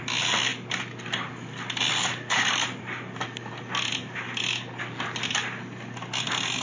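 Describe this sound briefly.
A plastic toy railway turntable and engine handled by hand: repeated irregular bursts of clicking and rattling as the turntable is turned and the toy engine is pushed across its track, over a steady low hum.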